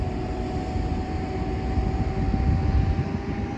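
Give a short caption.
Wind buffeting the microphone over a steady low rumble on an aircraft carrier's flight deck.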